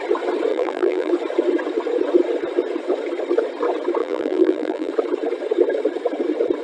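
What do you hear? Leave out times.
Electric kettle heating water close to the boil: a steady, dense crackling rumble of bubbles forming and collapsing, with the sound concentrated in a low band.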